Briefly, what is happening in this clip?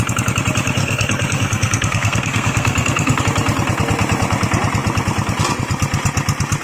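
Old Kubota single-cylinder diesel engine of a hand tractor running steadily under load while it pulls a moldboard plow through wet paddy mud.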